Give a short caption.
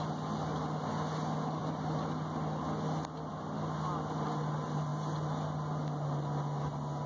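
Motorboat engine running steadily at speed with a constant low drone, over the rush of churning wake water and wind.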